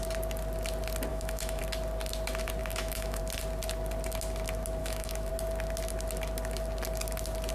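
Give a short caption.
Crust of a freshly baked loaf of bread crackling as it cools, the bread 'singing'.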